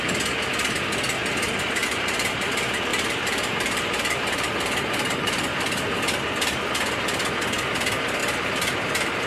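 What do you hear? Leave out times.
Small boat's engine running steadily under way with a fast, even beat.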